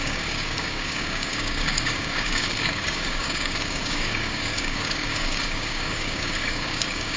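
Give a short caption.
Suzuki DR-Z dirt bike's single-cylinder four-stroke engine running as the bike rides along a rough dirt track, the engine note steady with small surges and a constant rushing noise over it.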